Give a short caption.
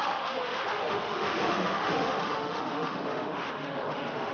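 Jet noise from a Saab JAS-39 Gripen's single Volvo RM12 turbofan as the fighter flies its display. The noise is loud and steady, with a slowly sweeping, phasing quality as the jet moves across the sky.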